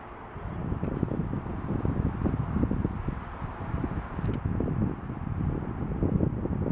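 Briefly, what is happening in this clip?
Wind buffeting the camera microphone.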